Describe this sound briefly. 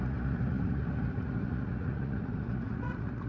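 Kawasaki Z1000 inline-four running through an aftermarket 4-into-1 exhaust with its baffle insert fitted, heard from the rider's seat on the move.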